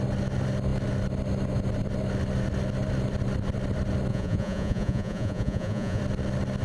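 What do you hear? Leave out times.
Sea-Doo personal watercraft engine running at a steady cruising throttle, a constant drone with no change in pitch, heard through the camera's waterproof case.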